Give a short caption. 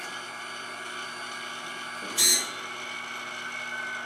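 X-ray machine buzzing while an exposure is made, the 'bzzzt' that comes with every exposure.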